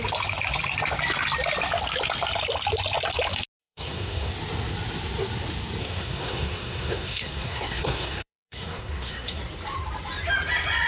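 Three short edited clips. The first is a dense crackling noise. Then ground meat fries in a wok over a wood fire with a steady sizzle. Near the end come a few short chicken calls.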